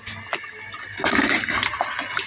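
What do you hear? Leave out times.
Wooden spoon stirring trotters and broth in an aluminium pot: liquid sloshing, with scattered knocks and scrapes of the spoon against the pot.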